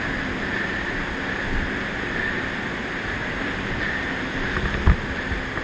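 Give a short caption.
Steady rushing noise from a head-mounted action camera carried by a moving airsoft player.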